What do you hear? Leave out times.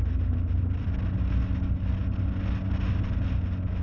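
Car engine running steadily under light load, with wind and road noise through the open window of the car.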